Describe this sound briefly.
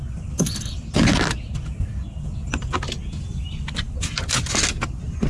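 Branches and leaves brushing, scraping and snapping against a bass boat's hull as it pushes through flooded brush: irregular cracks and rustles.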